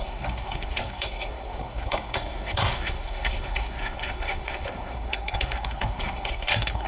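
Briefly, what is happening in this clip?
Irregular small plastic and metal clicks and taps as a laptop's Wi-Fi card and its antenna leads are unclipped and handled, over a low steady hum. A few sharper knocks stand out.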